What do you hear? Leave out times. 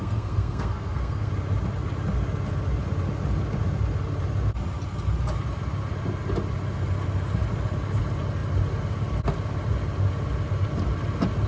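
Engine idling steadily with a low rumble.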